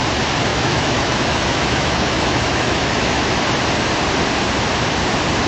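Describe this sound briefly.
Spokane River whitewater rapids running near flood stage, a loud, steady rush of high water that does not let up.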